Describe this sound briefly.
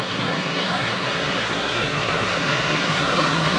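London Underground tube train running into the platform.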